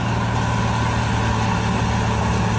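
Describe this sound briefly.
Heavy diesel engine of earthmoving machinery running steadily.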